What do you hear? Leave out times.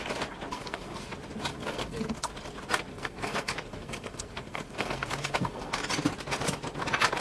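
Stripped-down Epson L120 inkjet printer running and feeding a sheet of paper, its exposed gears and mechanism clicking and knocking.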